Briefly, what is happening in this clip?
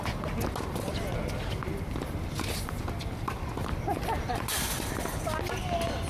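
Tennis balls struck with rackets and bouncing on a hard court during a rally: sharp pops at uneven intervals over a steady low hum.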